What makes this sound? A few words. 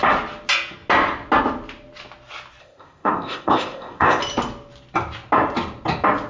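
car bumper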